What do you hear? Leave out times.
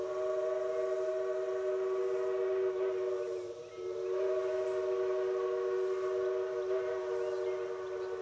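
Southern 4501's steam chime whistle blowing two long blasts, a steady three-note chord.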